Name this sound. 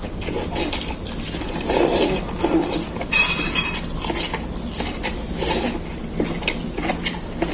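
cutlery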